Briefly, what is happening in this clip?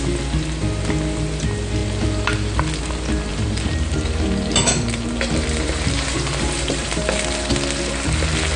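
Chopped garlic sizzling as it sautés in hot oil in a wok, stirred with a wooden spatula that knocks and scrapes against the pan now and then.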